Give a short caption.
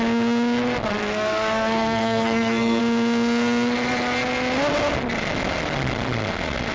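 Race car engine running hard on track, its pitch climbing and dropping repeatedly through gear changes and lifts, with brief breaks where the throttle comes off.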